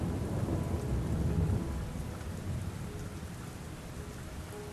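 Steady rain falling, with a low rumble of thunder that fades away over the first couple of seconds.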